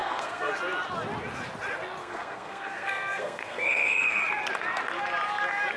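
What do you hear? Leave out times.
Spectators shouting from the sideline of an Australian rules football match, several voices overlapping.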